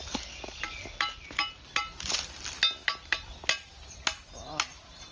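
A string of sharp, hard clinks and knocks, each with a brief ring, coming irregularly about two to three a second.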